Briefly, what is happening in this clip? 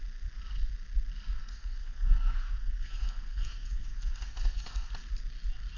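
Low rumble of wind and handling on a wearable camera's microphone, with faint distant voices. Scattered sharp clicks run through it.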